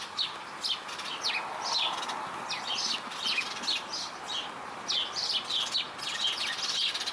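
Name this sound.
animal chirps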